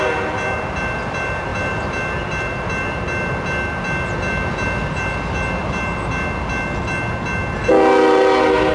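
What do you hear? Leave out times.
Canadian Pacific diesel freight locomotive and its train approaching with a steady rumble and a steady high whine.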